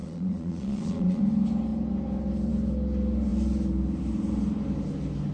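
Low, steady mechanical hum of a motor or engine, swelling in over the first second and then holding.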